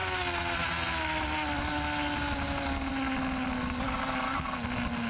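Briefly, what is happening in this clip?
Onboard sound of a middleweight superbike's engine running hard under race pace.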